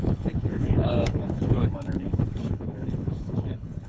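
Wind rumbling on the microphone aboard a small boat at sea, with brief indistinct voices about a second in.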